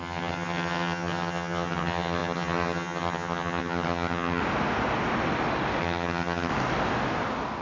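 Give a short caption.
Busy road traffic: a steady wash of cars, vans and lorries passing, with engine and tyre noise.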